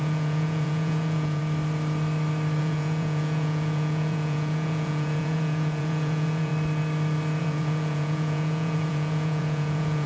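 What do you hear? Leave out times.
Motorboat engine running at a steady cruising speed: a constant droning hum that holds one pitch.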